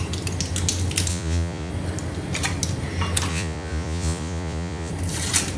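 Foil wrappers on processed-cheese portions crinkling and ticking as they are peeled open by hand, in short scattered bits, over a steady low hum.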